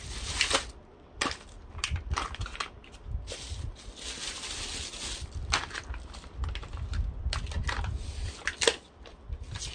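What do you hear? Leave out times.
Thin plastic carrier bag rustling and crinkling while plastic drink pouches are pulled out and laid down, an irregular run of crackles with no steady rhythm.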